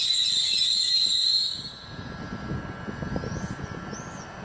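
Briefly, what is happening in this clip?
Trenitalia Rock double-deck electric multiple unit moving slowly past, its wheels squealing on the rails: a loud, high-pitched squeal of several tones at once.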